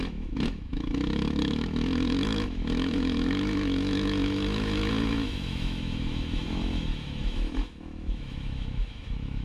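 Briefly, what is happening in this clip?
Enduro dirt bike engine revving up and down hard under the rider's throttle over rough ground, with clattering and knocks of the bike over the terrain.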